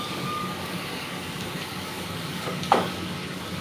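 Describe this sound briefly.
Steady low hum under the sound of curd-masala gravy being stirred in a non-stick kadai with a silicone spatula.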